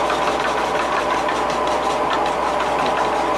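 Rapid, irregular light clicks and taps of acrylic craft paint being mixed by hand on the bench, over a steady hum in the room.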